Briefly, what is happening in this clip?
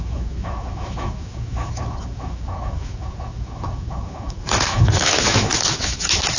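Frosted plastic sleeve crinkling as hands pull it open and slide the glasses out.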